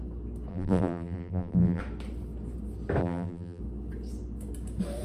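A few short knocks and rustles as a puppy jumps up for treats on a tile floor, the loudest a sharp knock a little under two seconds in.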